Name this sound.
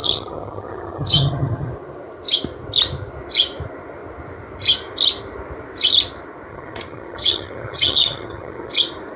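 bird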